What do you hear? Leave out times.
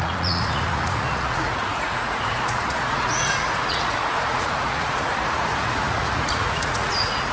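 Outdoor ambience with a steady background hiss, broken by scattered short, high chirps of small birds.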